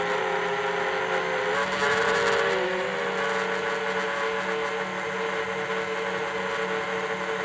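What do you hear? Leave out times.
Electric motor and propeller of a small FPV fixed-wing plane whining steadily in flight, heard from on board.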